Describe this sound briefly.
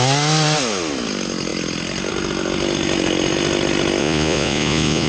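Two-stroke gas chainsaw cutting into the trunk of a red oak. The engine is held on high throttle, its pitch wavering as the chain bogs and frees in the wood.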